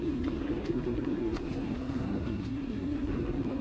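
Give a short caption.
Ibis Ripley mountain bike rolling fast down dirt singletrack: knobby tyres making a wavering hum on the hardpack, with wind rushing over the microphone.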